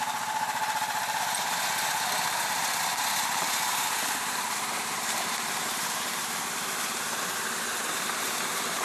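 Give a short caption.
Engine of a Rybak motorized towing sled (motor-dog) running steadily under load as it pulls a cargo sled across snow, growing slightly quieter as it moves away.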